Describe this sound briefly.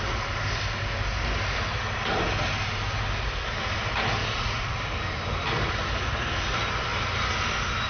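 Heavy dump truck's diesel engine running steadily while its tipper bed is raised to unload soil and rock.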